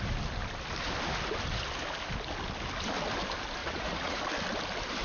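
Wind buffeting the microphone in a low, uneven rumble, with faint water lapping beneath it.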